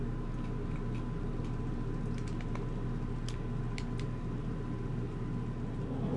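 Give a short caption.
Paper wrapper crinkling and rustling in the hand as a taiyaki is held and eaten, over the steady running rumble of a Nichirin limited express train.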